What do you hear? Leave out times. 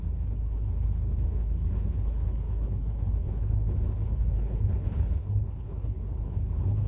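Tram running, heard from inside the car: a steady low rumble of wheels on rails with scattered clicks.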